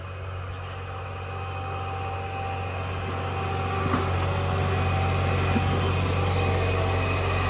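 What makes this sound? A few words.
skid steer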